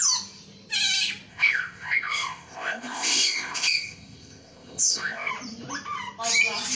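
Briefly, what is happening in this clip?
Caged male samyong songbird singing energetically in a long run of rapid, varied whistled and chattering phrases that sweep up and down in pitch, broken by a couple of short pauses.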